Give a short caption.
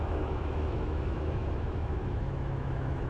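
Motorbike engine running while riding, with steady road and wind noise.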